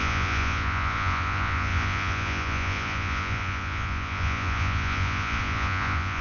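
Steady rush of wind over the microphone of a camera carried by a paraglider pilot in flight in strong wind, with a low rumble underneath and no breaks.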